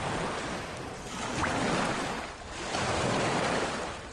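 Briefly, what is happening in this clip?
Ocean surf.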